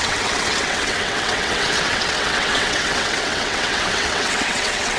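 Fresh curry leaves frying in a large pot of hot oil with sliced onions, small shallots and dried red chillies: a steady, dense sizzle.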